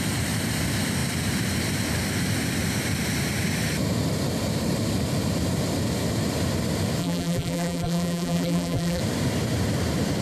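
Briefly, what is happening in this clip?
Floodwater pouring over a dam weir: a steady rushing noise, heaviest in the low range.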